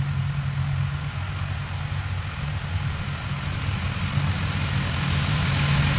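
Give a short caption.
Tractor engine running steadily, a low hum that grows gradually louder.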